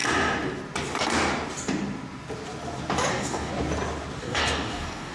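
Sharp knocks and clicks of handling, about five spread across the stretch, as a steel mortice lock and marking tools are set against and lifted off a timber test piece.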